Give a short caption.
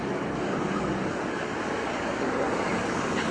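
Heavy diesel road-repair machinery running steadily: the engine drone of a dump truck and an asphalt milling machine working the street surface, with a low hum under even noise.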